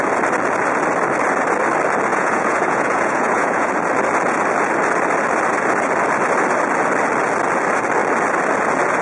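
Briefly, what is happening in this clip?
Steady rush of wind and road noise from a motorcycle trike riding at speed through a road tunnel: an even noise that neither rises nor falls.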